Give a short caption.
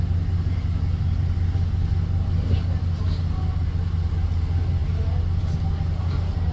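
Steady low drone of a pickup truck's engine and road noise, heard from inside the cab while driving slowly.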